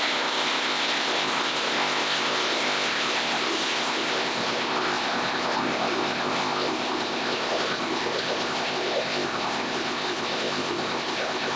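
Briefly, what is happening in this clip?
A small forest stream running over rocks, a steady, unbroken rush of water.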